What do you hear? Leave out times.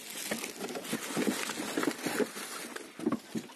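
Irregular knocks and bumps of someone moving about aboard a small wooden boat, mixed with rustling from handling the camera.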